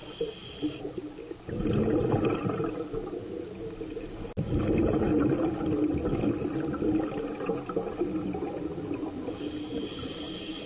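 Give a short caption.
Scuba regulator breathing underwater: a short hiss as the diver inhales through the demand valve.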